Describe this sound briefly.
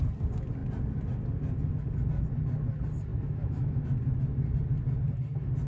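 Steady low rumble of engine and road noise heard inside the cabin of a Dodge SUV on the move.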